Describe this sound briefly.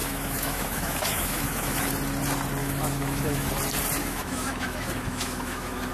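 A vehicle engine running steadily.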